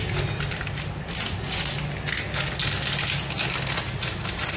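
Plastic instant-noodle packaging crinkling and crackling irregularly in hands as an Indomie packet is handled and opened.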